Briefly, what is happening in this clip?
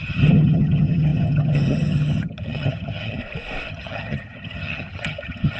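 Scuba diver breathing through a regulator underwater.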